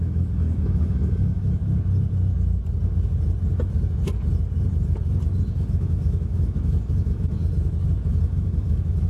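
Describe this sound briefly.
1994 Acura Integra LS's 1.8-litre four-cylinder engine running steadily and loud just after being started, heard from inside the car.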